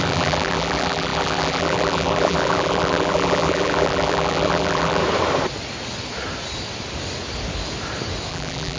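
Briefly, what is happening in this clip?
Mountain stream rushing and splashing over boulders.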